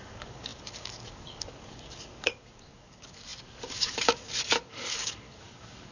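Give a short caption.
Light clicks and taps as a printed circuit board is handled and a soldering iron works its joints.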